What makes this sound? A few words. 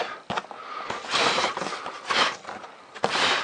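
hand brushing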